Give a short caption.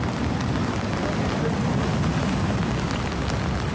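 Sea waves washing and breaking against a rocky breakwater, with wind gusting on the microphone.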